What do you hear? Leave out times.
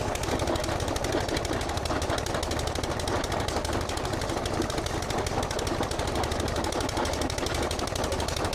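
Heavy stone-working machinery running with a rapid, continuous hammering clatter over a diesel engine.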